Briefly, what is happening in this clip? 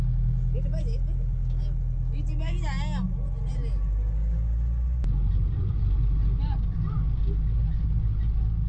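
Engine of a shared passenger vehicle running, heard from inside its open cabin: a loud, continuous low rumble whose pitch shifts a few times, with passengers' voices at times.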